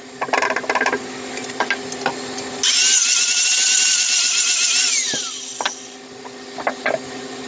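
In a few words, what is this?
power sander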